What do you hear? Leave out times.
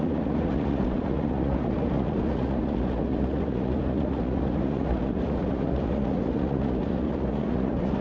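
Train running steadily along the line: a loud, even rumble and rush that does not change.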